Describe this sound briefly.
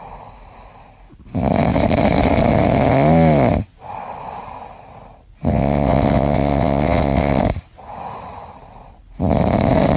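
Sleeping domestic cat snoring.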